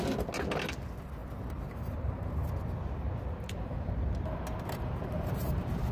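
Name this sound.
metal cover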